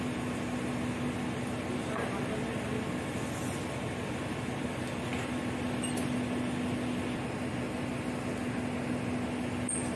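Steady drone of a steamship's machinery and ventilation, with a constant low hum. A few small clicks sound over it.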